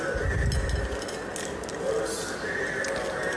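Dry, crisp sev being scooped from a bowl by hand and sprinkled over puris: light crackly rustling and small scattered clicks, with a dull low bump about half a second to half a second in.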